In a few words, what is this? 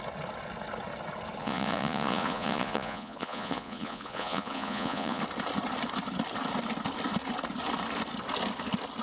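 running water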